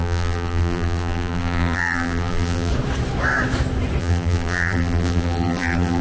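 A bird calling four times, short rough calls a little over a second apart, over a steady low street background.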